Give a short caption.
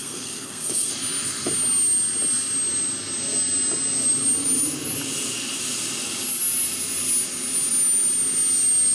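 Kerosene model jet turbine of a large-scale RC Hawker Hunter running at taxi power, a steady rush under a high-pitched whine. The whine rises and falls several times as the throttle is opened and eased back.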